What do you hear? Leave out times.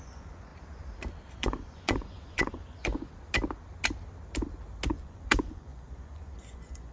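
A hatchet's head striking a raw meat fillet on a plastic cutting board: scattered sharp knocks.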